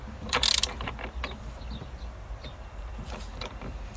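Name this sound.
hand tools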